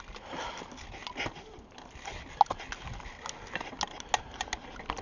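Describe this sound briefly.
Mountain bike rolling fast down a rough dirt trail: tyre noise on dirt and rocks with frequent sharp clicks and rattles from the bike over the bumps.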